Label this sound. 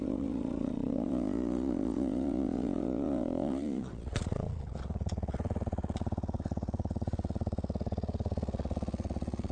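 dirt bike engine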